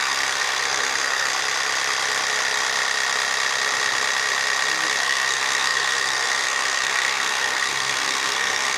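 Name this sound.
air compressor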